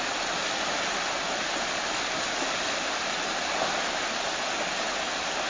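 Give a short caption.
Fast river water rushing steadily over a shallow riffle of rapids.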